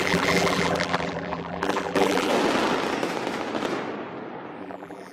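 Aerial fireworks bursting: dense crackling and booming from shells, with one loud boom about one and a half seconds in. The bursts then die away and fade out over the last couple of seconds.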